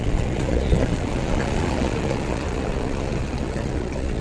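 Water lapping and washing against shoreline rocks, a steady noise with a low rumble of wind on the microphone.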